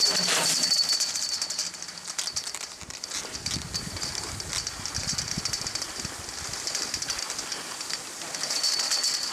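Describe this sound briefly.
Skis hissing steadily over packed snow while being pulled up a surface ski tow, with the tow's running rattle underneath.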